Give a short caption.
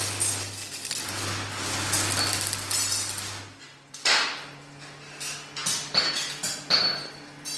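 Stick-welding arc on a steel tube frame.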